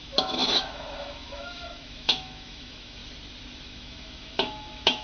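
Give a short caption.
A slotted spatula scraping and knocking against a metal wok while dry fish floss is stir-fried.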